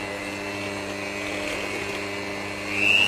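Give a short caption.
Electric hand mixer running steadily, its twin beaters whipping eggs and sugar in a glass bowl.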